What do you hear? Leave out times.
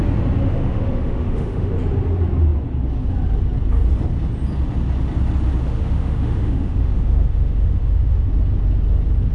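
Ikarus 435 articulated bus heard from inside while under way: a steady deep diesel engine and road rumble.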